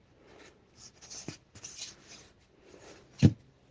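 Soft, irregular rubbing and scuffing of hands pressing and handling an EVA foam prop, loudest for a second or so in the middle, followed by a short spoken syllable near the end.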